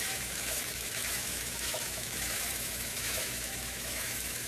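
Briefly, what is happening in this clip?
Chicken fried rice sizzling in an electric skillet as a wooden spatula stirs and scrapes through it: a steady sizzle with frequent short scraping clicks.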